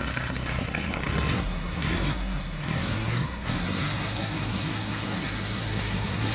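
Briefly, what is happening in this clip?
A tractor-style engine running and revving: the pitch steps up, settles, drops back.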